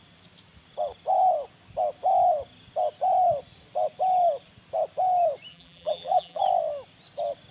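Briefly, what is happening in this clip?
Spotted doves cooing.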